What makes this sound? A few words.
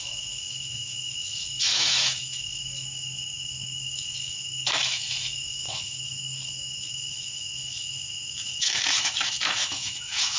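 plastic bag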